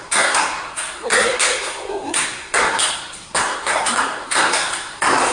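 Table tennis ball clicking against paddles and the table, about three quick hits a second in an irregular run. A brief falling tone about two seconds in.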